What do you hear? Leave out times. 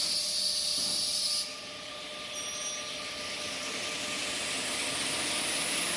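Toilet-paper log saw machine running.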